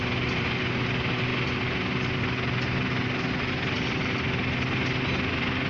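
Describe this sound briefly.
Steady road and engine noise inside a car driving at highway speed: a constant rushing hiss over a low, even hum.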